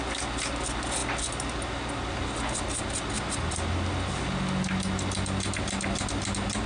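Toothbrush bristles scrubbing a cordless drill's parts clean, a quick series of short scratchy strokes in bursts, densest near the end.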